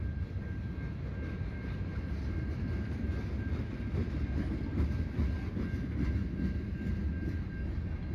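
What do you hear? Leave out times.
Freight train's tank cars and covered hoppers rolling past: a steady low rumble of wheels on rail, with a thin steady high tone over it.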